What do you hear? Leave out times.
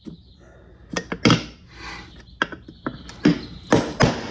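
Hammer tapping a small punch held against the old rear main seal in an LM7 5.3L V8's rear cover, to drive the seal out. A few separate knocks come first.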